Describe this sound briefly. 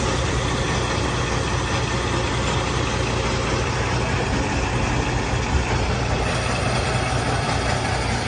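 Vacuum tanker truck's diesel engine idling steadily, an even low drone.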